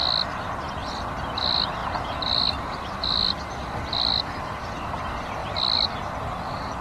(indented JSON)
{
  "title": "Rijeka, Croatia, Grasshoppers - Grasshoppers, Birds",
  "date": "2013-05-19 19:40:00",
  "latitude": "45.33",
  "longitude": "14.47",
  "altitude": "150",
  "timezone": "Europe/Zagreb"
}